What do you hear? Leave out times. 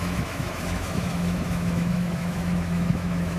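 A 2012 McCormick TTX190 tractor's 6.7-litre six-cylinder diesel engine running steadily as the tractor drives slowly around a gravel yard.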